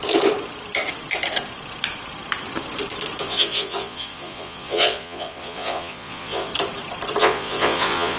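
Steel pick and screwdriver tips clicking and scraping against a snap ring on a steel shaft of a DeWalt 735 planer's chain drive as it is pried off: irregular small metallic ticks and taps, with a quick run of them about three seconds in and a few sharper knocks later.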